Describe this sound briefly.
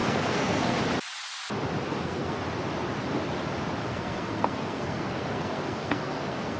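Steady rush of water, even and unbroken.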